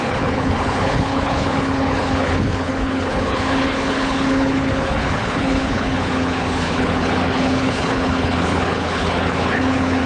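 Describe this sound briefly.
Tracked excavator's diesel engine running steadily while its demolition grab breaks and lifts timber and rubble, with cracks and knocks of splintering wood and falling debris.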